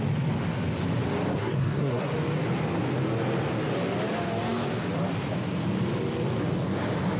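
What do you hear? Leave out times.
Several demolition derby cars' engines running hard together, revving up and down again and again as the cars ram each other.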